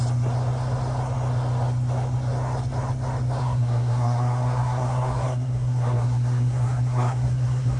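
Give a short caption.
Fujihama 1200 W wet/dry vacuum cleaner running with a steady low hum while its hose nozzle sucks along a car's floor carpet. The rush of air rises and falls as the nozzle moves, with occasional knocks and scrapes of the nozzle.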